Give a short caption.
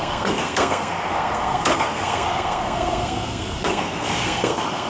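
Pistol shots on an indoor range, including a ParaOrdnance P-10 subcompact .45, about two dozen sharp reports at irregular intervals, each echoing briefly off the concrete.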